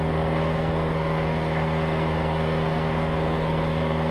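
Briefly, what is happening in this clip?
Powered paraglider's engine and propeller running steadily in flight, a constant drone with several steady tones.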